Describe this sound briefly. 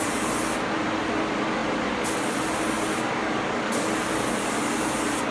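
Gravity-feed spray gun spraying sanding sealer in three hissing passes.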